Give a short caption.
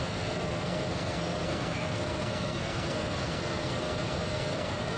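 Cessna 208 Caravan's PT6A turboprop engine and propeller running steadily at low taxi power, heard from inside the cockpit.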